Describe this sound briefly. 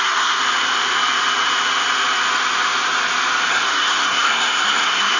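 Sherline benchtop CNC mill running its warm-up routine: a steady motor whir with whining stepper-drive tones that shift in pitch a few times as the axes change moves.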